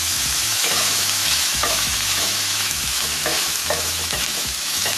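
Shredded chicken sizzling in a hot enameled cast-iron skillet just after lemon juice has gone in, with a steady hiss. It is stirred briskly with a spatula that scrapes the pan a few times.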